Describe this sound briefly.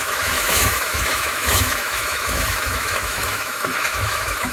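Pasta sizzling in butter and sunflower oil in a stainless steel pot on a gas hob as it is stirred, a steady sizzle with irregular light stirring knocks.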